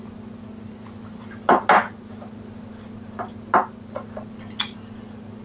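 Two people sipping neat high-proof whiskey: a few short mouth and breath sounds, the loudest pair about one and a half seconds in, then a small sharp click near the end, over a steady low hum.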